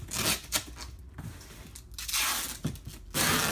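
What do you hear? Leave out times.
Corrugated cardboard box flaps being bent, creased and pressed down by hand, in repeated irregular scraping and crinkling bursts.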